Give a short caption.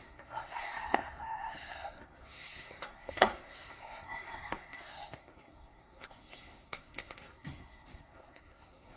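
A rooster crowing several times.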